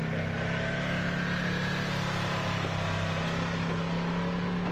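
Diesel pickup truck engine running loud and steady at raised revs, with a faint whine that rises over the first couple of seconds.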